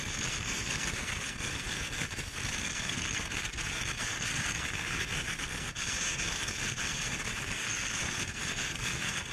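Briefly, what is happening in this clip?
Steady wind buffeting on the microphone of a RIB boat running fast, mixed with the rush of water along the hull and the boat's engine.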